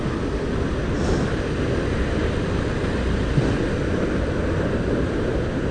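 Water pouring through canal sluice gates makes a steady, loud roar. It is mixed with a motorcycle engine running at low speed.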